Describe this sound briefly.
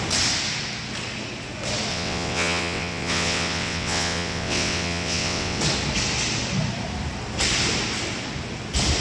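Inline hockey play: repeated sharp clacks and knocks of sticks and puck against the plastic floor and the boards, with players calling out in a large echoing rink.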